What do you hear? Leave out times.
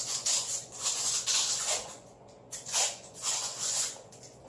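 Adhesive tape being pulled off the roll in repeated short, hissy rips at an uneven pace as it is wound around a PVC pipe, with rubbing and handling noise in between.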